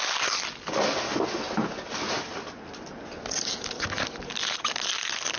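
Foil trading-card pack wrapper crinkling as a pack is torn open and the cards are pulled out. A loud burst of crinkling comes at the start, then lighter rustles, then a longer stretch of crinkling from about three and a half seconds in.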